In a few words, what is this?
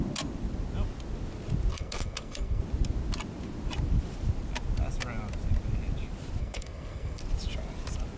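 machine gun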